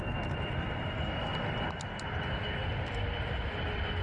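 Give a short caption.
The four Pratt & Whitney F117 turbofan engines of a Boeing C-17 Globemaster III run at high power through a tight banked turn.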